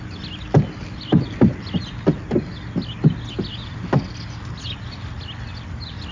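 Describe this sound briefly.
Hoofbeats of a paint mare trotting under saddle on hard, sandy footing.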